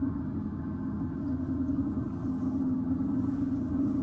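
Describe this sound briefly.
Symphonic gong sounding in a steady, sustained wash of many overlapping overtones, with no new strike.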